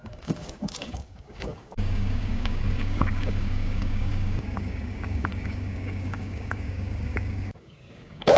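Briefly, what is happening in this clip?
A car tyre rolling over and crushing objects on asphalt.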